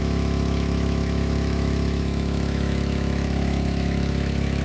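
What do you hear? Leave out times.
Motorboat engine running steadily at a constant pitch while the boat tows a raft.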